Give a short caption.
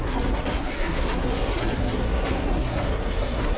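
Wind buffeting an action camera's microphone: a steady, loud low rumble with faint scattered knocks through it.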